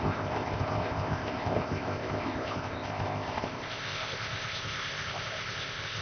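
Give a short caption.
A woodland creek running over a shallow sandy bed.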